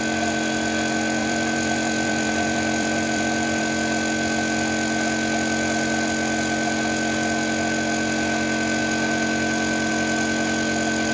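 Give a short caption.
Air compressor running steadily, a constant hum with a high whine, under the hiss of a compressed-air spray gun spraying PU sealer.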